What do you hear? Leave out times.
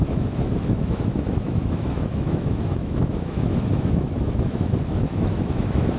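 Steady wind rush and road rumble of a car driving at speed, a deep, even roar buffeting the microphone without a break.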